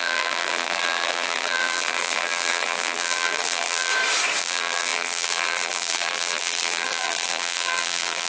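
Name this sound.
scrubbing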